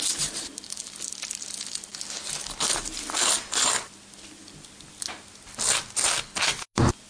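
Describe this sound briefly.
Close-up food-preparation sounds.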